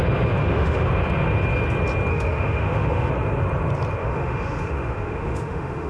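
Fixed-wing aircraft engine noise fading steadily as the aircraft moves away: a broad rumble with a steady high whine running through it.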